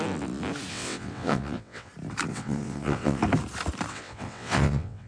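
Rustling and scraping, then several sharp plastic-and-metal clicks while the rear seat release latch is worked, and one heavy thunk about four and a half seconds in.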